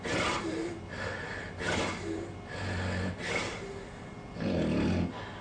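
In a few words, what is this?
snoring man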